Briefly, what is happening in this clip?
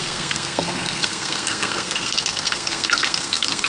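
Eggs frying in hot oil in a pan: a steady sizzle crowded with sharp crackling pops and spits.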